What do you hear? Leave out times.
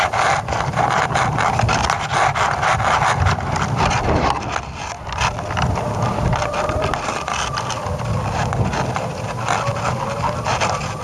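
Wind buffeting the microphone of a camera payload swinging on a balloon tether, with irregular rubbing, scraping and clicking from the payload housing and its lines.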